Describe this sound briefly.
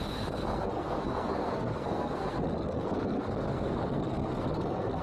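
Freefall airflow roaring over a helmet-mounted camera's microphone in a steady rush of wind noise.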